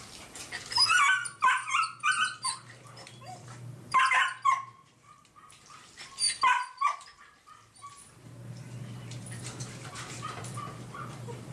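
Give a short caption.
Dog barking in short bursts.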